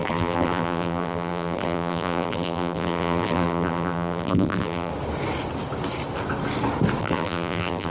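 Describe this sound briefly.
Boning knife trimming sinew off a raw beef flat iron steak on a wooden cutting board: quiet slicing and scraping, with a few short louder knocks.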